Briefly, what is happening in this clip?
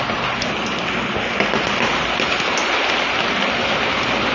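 Steady rain falling, with a few sharp, close drop impacts.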